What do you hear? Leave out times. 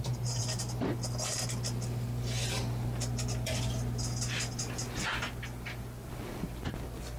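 Rummaging in a refrigerator: scattered clinks and knocks of containers and bursts of crinkling plastic, with a steady low hum underneath.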